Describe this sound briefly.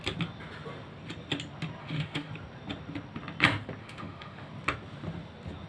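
Plastic casing and parts of a rechargeable electric mosquito racket being fitted back together and handled: scattered irregular clicks and taps, a few of them sharper.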